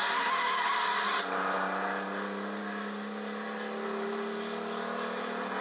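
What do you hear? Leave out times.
Semi-truck diesel engines racing, heard through an old TV's speaker.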